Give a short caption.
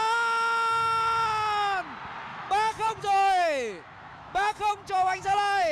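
Football commentator's excited goal shout.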